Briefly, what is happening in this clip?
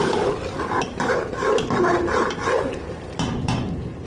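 A spoon stirring thick vegetable-and-mutton curry in an aluminium pot, scraping and clinking against the pot in repeated strokes, with a light sizzle as the liquid cooks off on high heat.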